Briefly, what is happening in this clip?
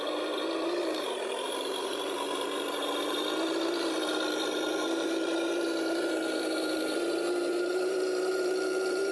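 Simulated engine sound from the onboard sound unit of a 1:10 Tamiya Unimog 425 RC truck, rising and falling in pitch as the throttle changes.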